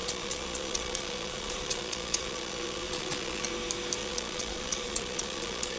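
Toothbrush bristles pounced against a polymer clay bead, making faint, irregular ticks a few times a second over a faint steady hum.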